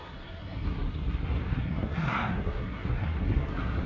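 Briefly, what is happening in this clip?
Wind buffeting the microphone: a steady low rumble of wind noise.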